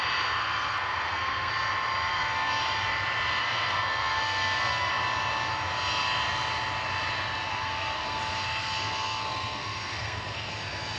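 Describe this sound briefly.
Il-76LL flying testbed taxiing past with its four turbofans running, one of them a PD-14 under test.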